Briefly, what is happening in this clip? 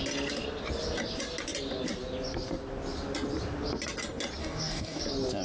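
A combination wrench clicking and clinking against the nuts and steel U-bolt pipe clamp as the nuts are tightened in short strokes. It makes a quick, irregular series of metallic clicks.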